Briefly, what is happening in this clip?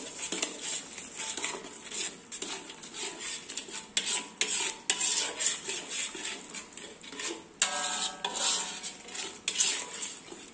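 A metal slotted spatula stirring thick chilli sauce round an aluminium wok, in many irregular scraping strokes against the metal, over the sauce's low sizzle.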